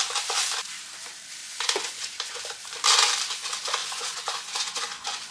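Dry dog kibble clattering in a bowl as a mame shiba inu eats, crunching pellets and pushing them around. Dense rattling near the start and again from about two and a half seconds in, with scattered clicks in between.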